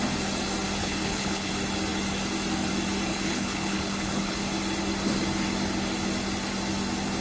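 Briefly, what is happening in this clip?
A starch tableware forming press runs its hydraulic power unit with a steady machine hum and a constant tone.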